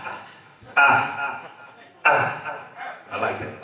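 A man's short wordless vocal calls into a stage microphone with a delay effect switched on. There are four calls, each starting sharply and trailing off over most of a second, the last one weaker.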